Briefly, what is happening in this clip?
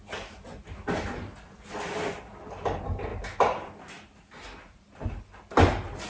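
Irregular knocks, bumps and scrapes.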